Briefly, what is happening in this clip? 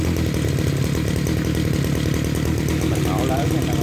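Mitsubishi TL33 33cc two-stroke brush cutter engine starting on the recoil starter and idling steadily.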